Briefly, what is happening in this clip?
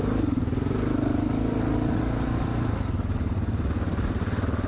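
Dirt bike engine running under way, a steady drone whose note shifts a few times with throttle.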